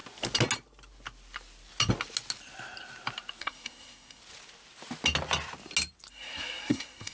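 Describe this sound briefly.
Scattered metal clicks and clinks as hand tools and small steel parts (pliers, a spring, the bench vice) are handled on a workbench.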